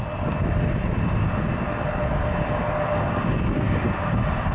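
General Electric CF34 turbofan engines of an Embraer ERJ-175 jet running as the aircraft passes close by: a steady deep rumble with a thin, high, steady whine over it.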